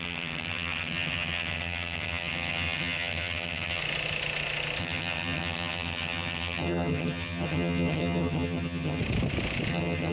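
VW Amarok pickup's engine idling steadily. From about seven seconds in, an irregular, gusty rumble covers it.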